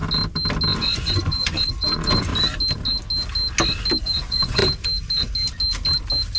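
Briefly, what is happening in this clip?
Sailboat sheet winch being cranked and tailed as a sheet is trimmed, with a repeated ratcheting whir and clicks.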